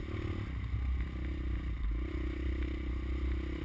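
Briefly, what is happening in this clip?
Dirt bike engine running on a trail ride, the throttle opening and easing off again and again.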